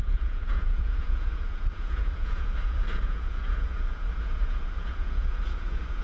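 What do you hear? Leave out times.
Wind buffeting the microphone of a camera riding on the back of a pickup truck on a gravel dirt road, a steady heavy rumble with the vehicle's road noise underneath.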